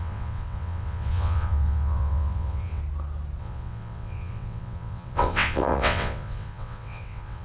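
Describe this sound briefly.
Billiard shots.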